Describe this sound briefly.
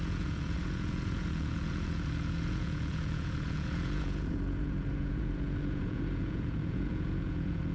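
BMW S 1000 R's inline-four engine running at a steady speed while the bike is ridden, the pitch holding level throughout.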